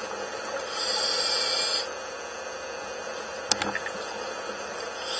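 Scuba diver breathing through a regulator underwater: a hissing inhale about half a second in and another near the end, over a steady hum, with one sharp click about three seconds in.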